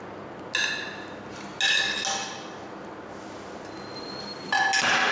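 Metal kitchenware clinking against a plate during plating: four sharp clinks spaced a second or more apart, each ringing briefly.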